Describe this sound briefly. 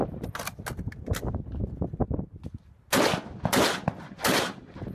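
Handgun fired in quick strings.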